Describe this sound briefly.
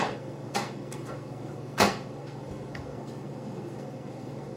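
A few scattered knocks and clicks in a room, about five over the stretch.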